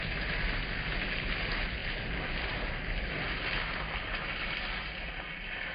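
Grated-potato tortilla frying in hot oil in a pan: a steady sizzle that eases off a little near the end.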